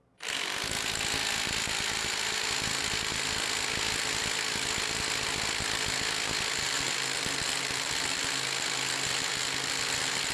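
Metabo HPT 18V triple-hammer impact driver (WH18DBDL2) hammering in reverse against a torque dyno. It starts about half a second in, runs at full trigger as a steady, rapid rattle of impacts for about ten seconds, and stops just before the end.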